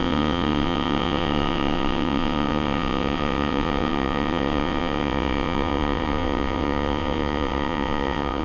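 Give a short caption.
A vehicle engine running steadily under way.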